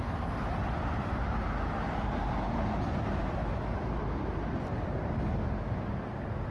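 Steady road traffic from a busy roundabout junction, swelling a little over the middle few seconds.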